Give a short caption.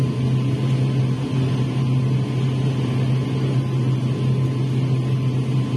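Steady drone of an ATR 72 turboprop's engines and propellers, heard inside the passenger cabin, running at an even, unchanging pitch while the aircraft waits on the runway before take-off.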